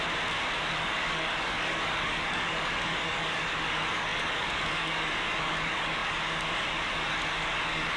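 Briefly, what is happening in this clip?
Steady, loud hiss with a faint even hum underneath, carried on the audio channel of a helicopter's FPV video downlink and recorded by the ground receiver. It does not change in level or pitch.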